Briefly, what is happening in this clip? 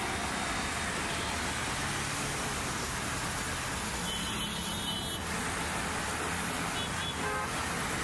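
Jet airliner passing at low altitude: a steady roar of engine noise with an engine whine that slowly falls in pitch.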